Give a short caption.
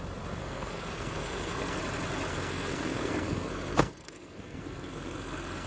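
2000 Blue Bird Mini Bird small school bus engine idling steadily.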